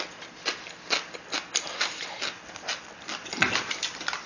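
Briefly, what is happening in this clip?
A man chewing food close to the microphone.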